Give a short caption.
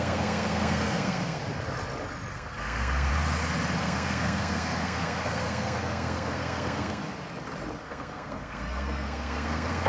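2006 Cat 924G wheel loader's diesel engine running as the loader drives around on gravel, revving up and falling back several times. A few short sharp knocks come through over it.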